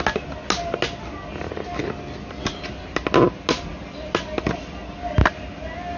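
About a dozen sharp, irregular clicks and taps, a few louder than the rest, over a quiet background.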